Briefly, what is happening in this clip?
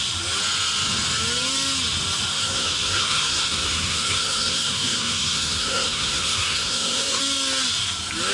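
Snowmobile engine revving up and down over and over as the rider works the throttle through turns in deep powder snow.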